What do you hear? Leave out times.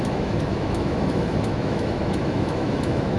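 Steady road and engine noise inside a car cruising at highway speed: an even, low tyre-and-engine rumble that does not change.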